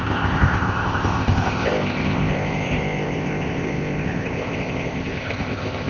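Piston engine of a large radio-controlled scale model of the Raiden fighter running at idle, getting a little louder midway through and settling again.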